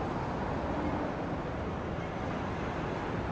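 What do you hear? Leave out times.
Steady street traffic noise from passing cars.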